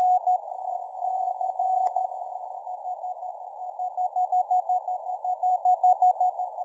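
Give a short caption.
LA7SIX 6 m (50 MHz) amateur radio beacon heard as a Morse code tone of about 750 Hz, keyed in dots and dashes over narrow-filtered receiver hiss.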